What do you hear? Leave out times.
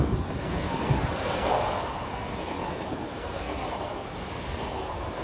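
Train running past at close range: a loud, steady rumble of steel wheels on rail.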